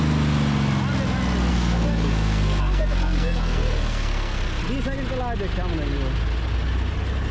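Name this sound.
tractor engine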